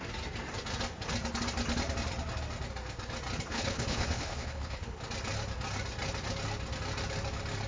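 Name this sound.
diesel engine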